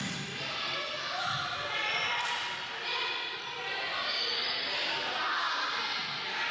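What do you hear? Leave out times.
Indistinct chatter of several voices, echoing in a large sports hall, with balls bouncing on the hard floor now and then.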